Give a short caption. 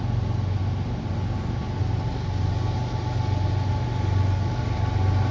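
Diesel locomotives of a Norfolk Southern freight train running, with a deep, regularly pulsing engine throb that grows steadily louder as the train approaches.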